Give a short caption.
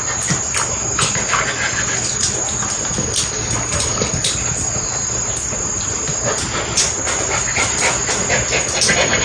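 A puppy moving about on a thin metal chain: scattered light clinks of the chain links while it is handled and petted.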